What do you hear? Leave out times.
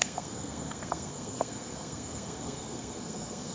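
Steady high-pitched chirring of insects, with a softer pulsing chirp beneath it. A few sharp clicks are scattered through.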